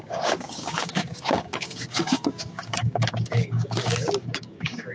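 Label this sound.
plastic wrap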